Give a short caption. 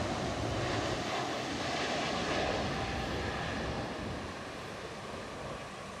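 Boeing 777 airliner's jet engines on final approach, passing low overhead.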